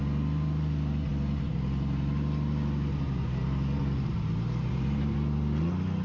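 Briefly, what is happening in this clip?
BMW drift car's engine idling steadily while creeping forward.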